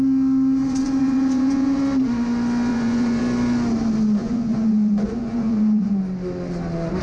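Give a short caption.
Peugeot 208 R2 rally car's four-cylinder engine, heard from inside the cabin, driven hard at high revs on a stage.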